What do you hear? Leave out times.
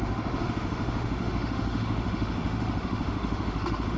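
Suzuki DR-Z400's single-cylinder four-stroke engine running while the motorcycle is ridden.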